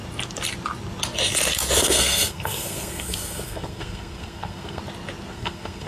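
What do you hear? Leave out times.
Close-miked chewing and eating of a soft, sticky sea urchin and natto rice bowl, with frequent short clicks as a metal spoon stirs and scrapes in a glass bowl. A few louder mouthfuls stand out.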